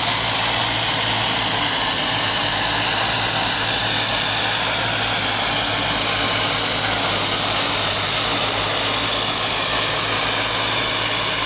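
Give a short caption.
Kirovets K-700-series tractor's turbocharged diesel engine running hard under full load while dragging a weight-transfer pulling sled. It is loud and steady, with a high whine that slowly drops in pitch through the pull.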